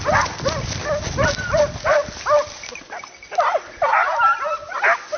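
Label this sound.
dog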